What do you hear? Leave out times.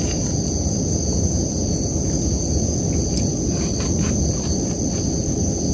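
Steady high chirring of night insects over a low rumbling background, with scattered small clicks and knocks from a trammel net being hauled into a wooden boat.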